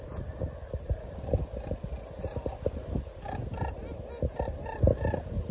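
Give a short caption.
A baby babbling in short pitched sounds.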